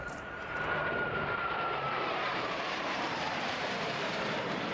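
Four Blue Angels F/A-18 Hornet jets flying past in formation: a loud jet roar that swells about a second in, with a high whine that falls in pitch as they go by.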